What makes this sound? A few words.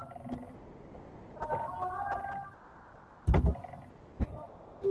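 call audio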